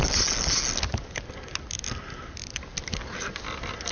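Spinning reel ratcheting while a hooked fish is fought: a fast, dense buzz for about the first second, then scattered clicks.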